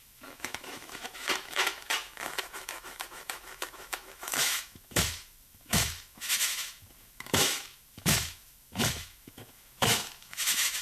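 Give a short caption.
Hands squeezing and handling a rubber balloon: after a quiet start, scattered small rubbery squeaks and clicks.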